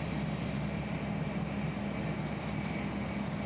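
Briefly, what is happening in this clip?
Steady rumble and rush of a 500 series Shinkansen running at about 227 km/h, heard from inside the passenger car, with a faint steady high tone over it.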